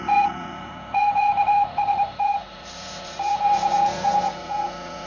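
Morse code sent by hand on a straight key, heard as a steady mid-pitched sidetone beeping on and off in uneven dots and dashes.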